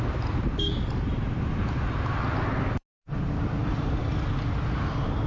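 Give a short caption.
Motorcycle engine running at a steady speed on the road, with wind and road noise.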